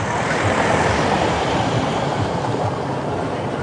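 A motor vehicle driving past, its noise swelling to a peak about a second in and slowly fading away.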